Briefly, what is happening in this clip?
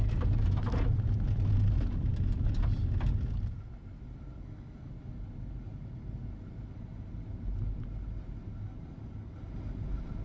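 Road and tyre noise inside a moving car's cabin, a steady low rumble.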